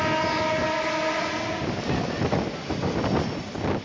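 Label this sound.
train horn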